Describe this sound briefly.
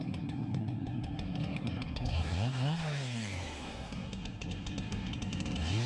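Husqvarna 372XP two-stroke chainsaw bucking a log into rounds.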